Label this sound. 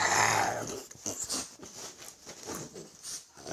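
dog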